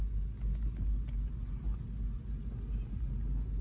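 Steady low rumble of a car's engine and road noise heard from inside its cabin as it creeps forward in slow traffic, with a few faint clicks.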